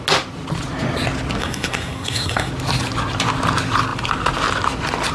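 A sharp plastic click about a third of a second in, then quiet rustling, small ticks and scraping as hands handle a plastic battery case and a small cardboard box, with faint crinkling of packaging.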